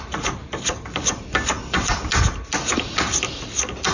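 Light, uneven clicking and ticking as a black plastic hand knob is unscrewed by hand from the ski mount of a ski bike.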